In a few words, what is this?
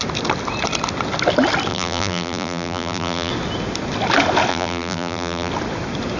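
fish splashing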